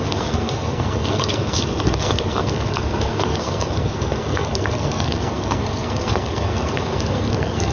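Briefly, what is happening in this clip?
Dog lapping and licking soup from a ceramic bowl close to the microphone: irregular wet tongue clicks and smacks against the bowl, over a steady low hum.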